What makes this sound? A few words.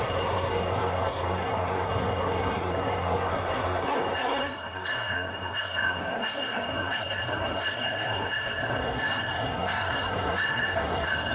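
diesel locomotive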